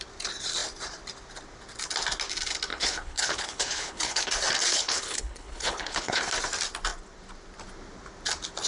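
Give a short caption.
Scissors snipping through grid paper in short, irregular cuts, faint and intermittent, with the paper handled between snips.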